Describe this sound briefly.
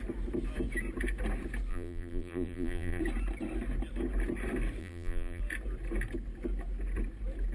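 Committee boat under way through choppy river water: an irregular run of hull slaps and splashes with wind on the microphone, over a steady low rumble.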